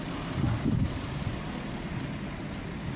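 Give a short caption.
Rainy street ambience: a steady hiss of rain and tyres on the wet road.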